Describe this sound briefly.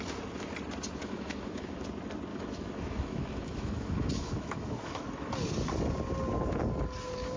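A portable concrete mixer's engine running steadily, with scattered knocks and scraping from hand tools on wet concrete.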